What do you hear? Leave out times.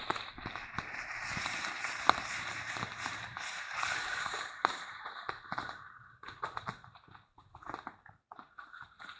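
Smallmouth bass fillets frying in coconut oil in a pan on a small wood-burning stove: a steady sizzle with many small pops and crackles.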